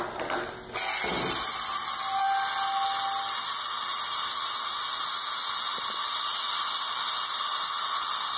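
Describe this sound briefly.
Homemade 3-inch PVC pneumatic air cannon, charged to 120 psi.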